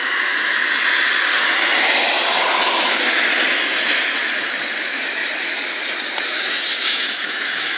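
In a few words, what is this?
car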